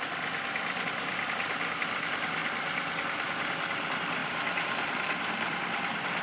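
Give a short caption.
Fordson Dexta tractor's three-cylinder diesel engine running steadily under load while pulling a plough, growing gradually louder.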